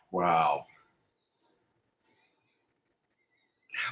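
A person's short voiced sound, like a hummed "mm", lasting about half a second, then near silence broken by one faint click.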